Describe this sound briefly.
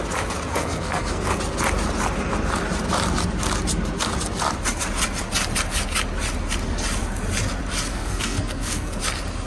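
Stiff-bristled wash brush scrubbing a soapy scooter tyre and wheel hub in quick, repeated strokes, over a steady low rumble.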